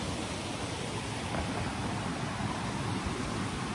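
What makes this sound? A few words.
waterfall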